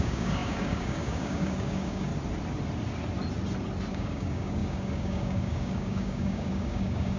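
Steady hum and rumble of an MRT train standing at a platform with its doors open while passengers board.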